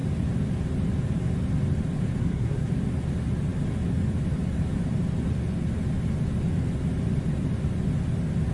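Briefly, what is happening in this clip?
A steady, low rumbling noise that does not change.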